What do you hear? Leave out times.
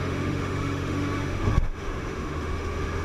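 Quad bike engine running under way, heard from the rider's seat: its pitch climbs and settles in several steps as it picks up speed.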